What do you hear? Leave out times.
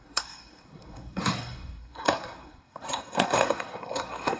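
Hand wrenches working a bolt on a BMW N46 engine's cylinder head: irregular metallic clicks, clinks and knocks of steel tools against the engine, some ringing briefly.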